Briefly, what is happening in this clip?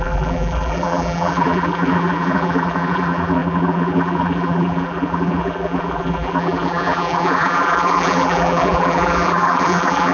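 Bell Boeing V-22 Osprey tiltrotor running, its Rolls-Royce T406 engines and rotors making a steady, loud aircraft noise.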